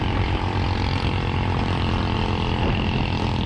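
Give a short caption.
Honda Click 125i scooter's single-cylinder engine running steadily while riding, its pitch drifting slowly up and down, with wind rush over the helmet-mounted camera.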